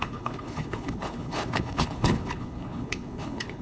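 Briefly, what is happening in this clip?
A dull pizza-cutter wheel rolling and scraping through a baked pizza crust onto a wooden cutting board, giving irregular crunching scrapes and clicks.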